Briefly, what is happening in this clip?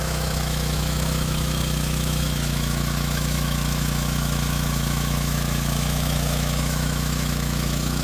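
Pubert Nano mini tiller's small engine running steadily under load as its tines churn through dry soil.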